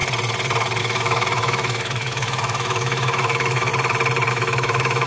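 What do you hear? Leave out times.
Electric scroll saw running at a steady speed, its blade sawing through a small block of wood.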